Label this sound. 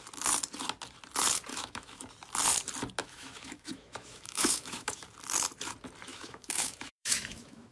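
slime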